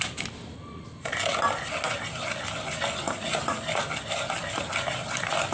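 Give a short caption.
Silicone spatula stirring and scraping a thick mix of agar powder, sugar and egg around a stainless steel saucepan.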